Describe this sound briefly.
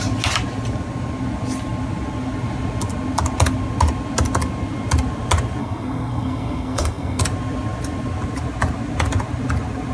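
Typing on an HP laptop keyboard: irregular runs of key clicks.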